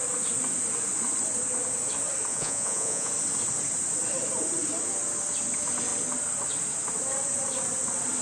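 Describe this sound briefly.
Cicadas droning in a steady high-pitched summer chorus.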